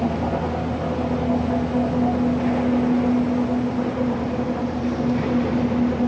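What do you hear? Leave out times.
Steady hum of mechanical punch presses and workshop machinery running, with one strong constant humming tone and no distinct stamping strokes.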